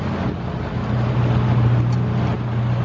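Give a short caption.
Boat engine drone.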